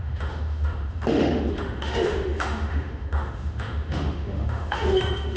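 Table tennis rally: the ball clicking sharply off the rackets and the table in a quick, uneven run of hits.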